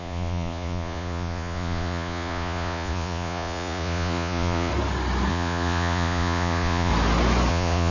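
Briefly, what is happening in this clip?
Diesel engine of a heavy cargo truck running under load as it comes through a flooded mud track, growing louder as it nears and passes close by, with water splashing and hissing under its tyres.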